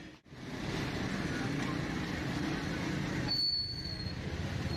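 Steady street traffic noise, with a short high-pitched squeal about three and a half seconds in and a briefer one near the end.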